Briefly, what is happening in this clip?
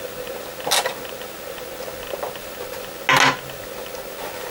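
Light, irregular clicks and taps of small tools and materials being handled at a fly-tying bench, about six in all.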